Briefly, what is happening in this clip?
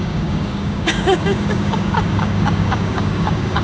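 A woman's short, quiet stifled giggles, a few scattered through, over a steady low background hum.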